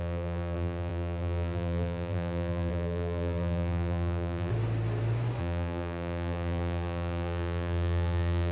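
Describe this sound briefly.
Komatsu wheeled excavator's diesel engine running with hydraulic whine, its pitch stepping up and down as the machine works.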